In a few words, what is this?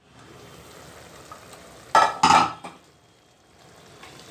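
pressure cooker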